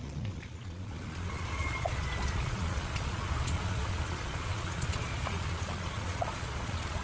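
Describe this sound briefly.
Heavy rain pouring down on canal water and leaves.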